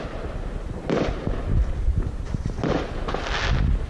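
Fireworks going off: sharp bangs at the start, about a second in and near three seconds, with a longer rushing burst shortly after three seconds.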